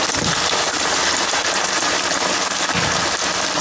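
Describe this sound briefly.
Flour-coated chicken breast frying in hot oil in a pan: a steady crackling sizzle as the oil bubbles hard around the freshly dropped-in piece.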